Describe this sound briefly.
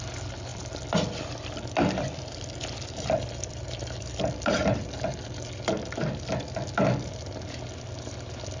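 Stirring a pot of snake gourd and potato curry.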